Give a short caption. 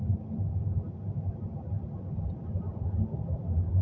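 Steady low road and engine rumble of a car driving at highway speed, heard from inside the cabin, swelling and easing slightly as it goes.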